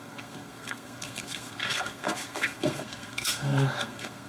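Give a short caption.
Sheets of cardstock being handled and lifted.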